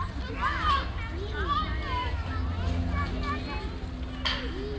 Borbeck - Mitte, Essen, Deutschland - essen, schloß borbeck, playground
Auf einem Spielplatz im Schloßpark Borbeck. Die Klänge von Stimmen spielender Kinder, Mütter unterhalten sich. Ein tiefsonoriges Flugzeug kreuzt den Himmel.
At a playground in the park of Schloß Borbeck.The sound of the voices of playing childrens and talking mothers. A plane is crossing the sky
Projekt - Stadtklang//: Hörorte - topographic field recordings and social ambiences